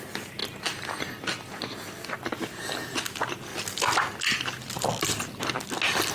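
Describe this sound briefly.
A person chewing mouthfuls of white sauce chicken pasta close to the microphone, with scattered short mouth clicks, a few of them louder.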